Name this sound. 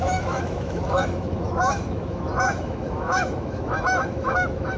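goose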